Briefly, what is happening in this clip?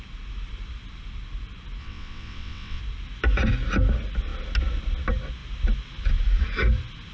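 Hailstones and rain pelting pavement and parked cars, a steady hiss.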